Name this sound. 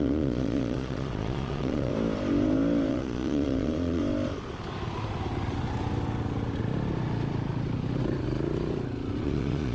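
dirt bike engine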